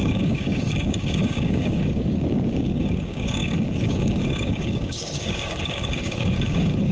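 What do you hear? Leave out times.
Fishing boat at sea: steady low rumble of the boat's engine and the wash of the sea against the hull, with a couple of brief knocks.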